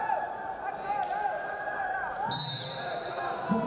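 Wrestling-hall ambience: several voices calling out at once over the steady murmur of a large hall, with a brief high whistle-like tone about two and a half seconds in.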